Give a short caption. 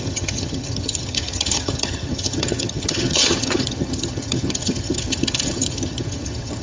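Wood fire crackling.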